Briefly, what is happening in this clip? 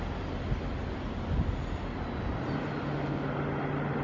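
Shipyard ambience: a steady low machinery hum under a wash of outdoor noise.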